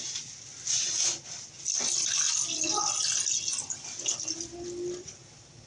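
Water poured into a steel cooking pot of tomato sauce and meat, splashing in from about a second in, heaviest around two seconds, then thinning out near the end.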